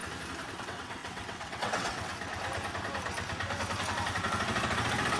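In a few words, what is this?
outdoor ambience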